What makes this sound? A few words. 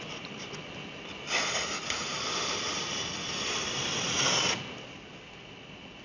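drawing tool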